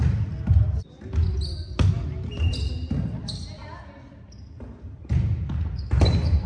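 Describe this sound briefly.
Indoor volleyball play on a hardwood gym court: repeated thuds of the ball being struck and hitting the floor, short high sneaker squeaks, and players' voices calling out, echoing in the gym.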